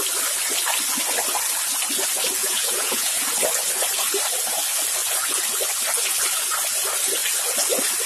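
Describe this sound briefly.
Small waterfall falling in many thin streams over a rock ledge into a shallow pool: a steady hiss of falling, trickling water with scattered small splashes.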